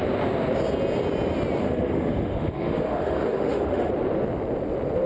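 Steady, loud wind rush buffeting the camera's microphone in flight under a tandem paraglider.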